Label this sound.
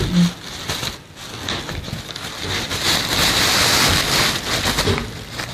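plastic bag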